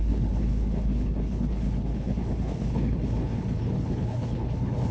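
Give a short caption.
Engine and road noise heard from inside a moving vehicle's cab.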